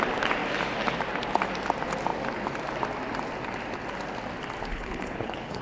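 Audience applauding, a dense patter of clapping that gradually dies away.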